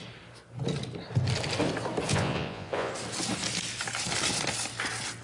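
Irregular light clicks and rustling that come and go, over a low steady hum.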